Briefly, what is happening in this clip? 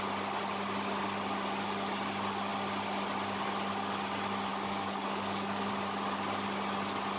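A machine running steadily at a constant speed: an even, loud drone with a low hum that does not change.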